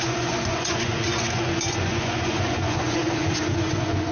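Sharp metal clinks of hand tools and fittings, three louder ones within the first two seconds and a few fainter ones after, over a steady machine hum.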